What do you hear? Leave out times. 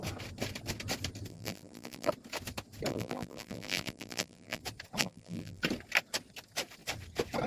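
Rapid, irregular clicks and knocks of hand tools working on a sliding gate's frame, some in quick runs.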